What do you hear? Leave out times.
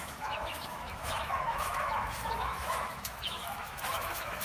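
Dogs barking repeatedly over a low rumble.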